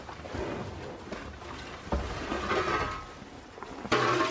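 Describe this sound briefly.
Shovel scraping and scooping on the barn floor while mucking out, in several rough scrapes.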